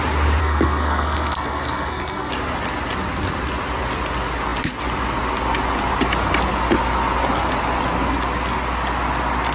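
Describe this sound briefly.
A few sharp clicks from a Schuberth C5 motorcycle helmet's visor being handled and pressed at its closing mechanism.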